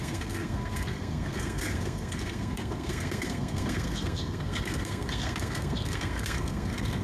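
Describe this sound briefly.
Kitten eating wet cat food.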